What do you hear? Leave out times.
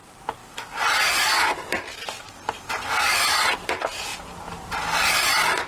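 A scoring stylus drawn again and again through cardstock along the grooves of a scoring board.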